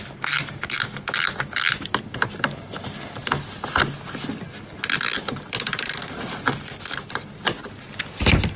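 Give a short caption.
Screwdriver, with ratchet clicks, backing out the screws of a pocket bike's plastic air filter box.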